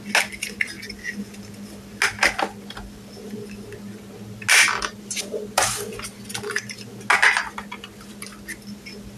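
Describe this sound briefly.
Plastic toy building blocks being handled and pressed together: irregular clicks and clacks as bricks snap onto studs and knock against each other.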